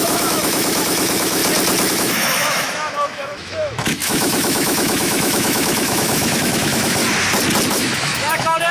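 Machine guns firing sustained automatic bursts, letting up briefly about two and a half seconds in before resuming.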